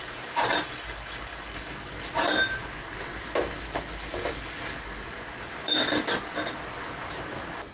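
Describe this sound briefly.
Metal utensils clinking and knocking against dishes and a grill pan: a handful of separate clinks spread out.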